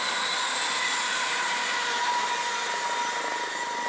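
ScotRail Class 380 electric multiple unit passing through the station non-stop at speed: a loud, steady rush of wheels on rail and air, with a steady high whine running through it.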